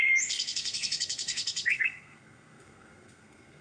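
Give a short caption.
A small songbird singing in phrases of rapid trills and chirps with short pauses between them.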